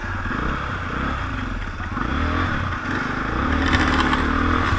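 Dirt bike engines running at low speed, their pitch rising and falling with small throttle changes, then holding steadier near the end.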